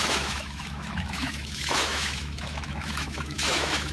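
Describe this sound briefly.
Muddy water sloshing and splashing as a plastic bucket scoops it out of a shallow rice-field ditch and throws it aside, the ditch being bailed out.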